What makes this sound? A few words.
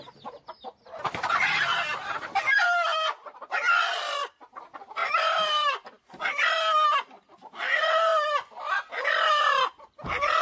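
chicken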